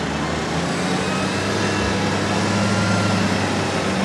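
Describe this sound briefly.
New Holland tractor's diesel engine working hard under load as it drags a weighted pulling sled.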